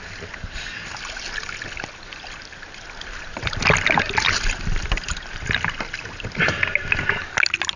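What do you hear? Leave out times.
Water sloshing, gurgling and splashing around a helmet or body-mounted action camera on a snorkelling spearfisherman, switching between underwater and surface. It is broken by irregular sharp splashes and knocks.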